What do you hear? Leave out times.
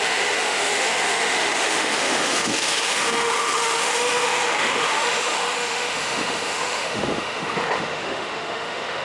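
JR West 683 series electric train pulling out.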